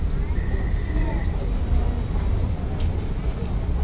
Sec., Xinyi Rd., Da'an Dist. - walk into the MRT station
Away from the main road into the MRT station